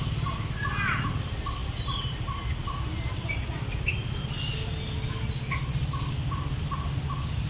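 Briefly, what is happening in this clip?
Wild birds calling.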